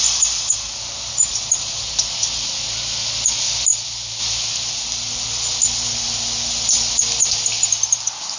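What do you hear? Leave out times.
Small songbirds giving scattered short, high-pitched chirps, mixed with a few sharp clicks.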